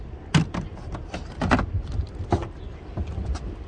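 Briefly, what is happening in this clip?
Scattered clicks and knocks from a coffee cart's metal cabinet and tins of chocolate powder being handled: about half a dozen sharp knocks.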